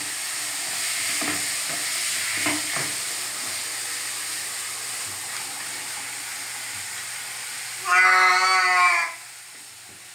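Water spraying from a handheld shower in a steady hiss. About seven and a half seconds in, the wet cat being bathed gives one long, loud meow, and the spray stops soon after.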